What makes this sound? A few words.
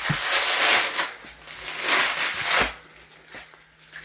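chalk rubbing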